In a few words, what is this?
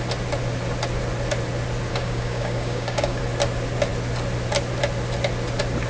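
pliers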